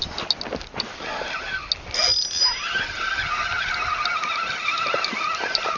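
Fishing reel being wound in after a bite: a steady, wavering whirr from about two and a half seconds in, preceded by scattered light clicks and a brief high ringing tone.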